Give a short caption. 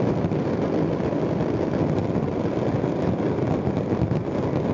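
Fireworks display at full barrage.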